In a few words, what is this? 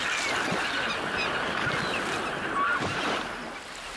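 birds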